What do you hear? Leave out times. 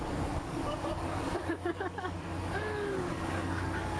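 Spinning fairground ride in motion: a steady low machine hum under a rushing noise, with voices calling out now and then.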